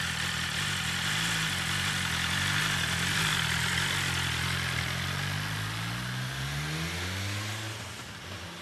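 BMW S1000 RR superbike's inline-four engine running at low revs as the bike pulls away slowly; its pitch climbs about six seconds in as it accelerates, then the sound fades as the bike rides off.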